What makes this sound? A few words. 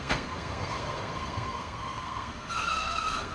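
train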